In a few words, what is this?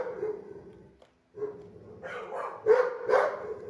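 dog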